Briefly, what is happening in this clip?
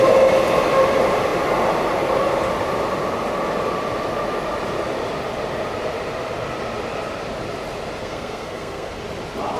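Tokyo Metro 18000 series electric train departing and accelerating, with the whine of its Mitsubishi SiC VVVF inverter and traction motors gliding up in pitch over the rumble of wheels on rail.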